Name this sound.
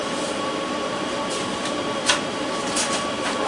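background noise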